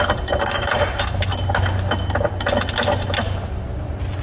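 Small metal hardware clinking and clicking by hand: nuts, washers and bolts being fitted on the threaded rods of a lithium cell bank's steel frame, in irregular clicks that thin out after about three and a half seconds, over a steady low hum.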